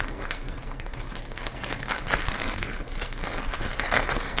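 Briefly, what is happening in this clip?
Thin clear plastic bag crinkling continuously as a stack of trading cards is handled and unwrapped, with many small sharp crackles.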